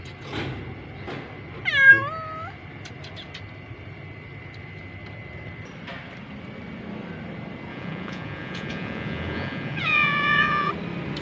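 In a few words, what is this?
cat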